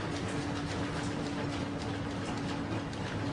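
1925 American 18-inch engine lathe, flat-belt driven from the shop's line shaft, running steadily under power while cutting steel, its gearing and belt giving a constant hum with a rapid, even clatter of ticks.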